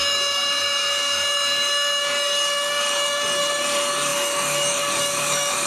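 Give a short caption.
Handheld portable car vacuum cleaner switched on with a click.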